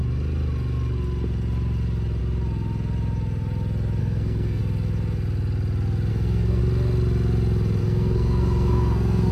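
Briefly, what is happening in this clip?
Yamaha Wolverine RMAX 1000's parallel-twin engine running under load at low speed as the side-by-side climbs a steep rut, growing steadily louder as it comes closer, with a faint whine above the engine note.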